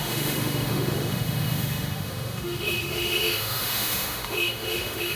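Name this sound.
vehicle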